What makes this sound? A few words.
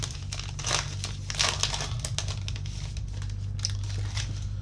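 plastic wrapper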